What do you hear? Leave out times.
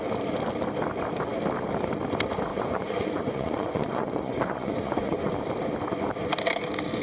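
A vehicle engine running steadily under load, with frequent sharp clicks and rattles over it.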